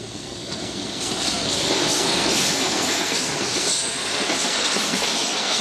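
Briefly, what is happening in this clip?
Pakistan Railways passenger train passing a level crossing at speed.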